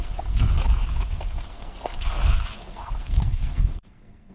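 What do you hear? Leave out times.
Hands sloshing and splashing water in a metal bowl while washing raw fish steaks, in irregular splashy bursts.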